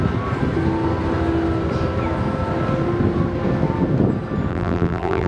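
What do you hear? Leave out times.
Busy city street ambience: a steady wash of traffic and rail noise with passers-by's voices.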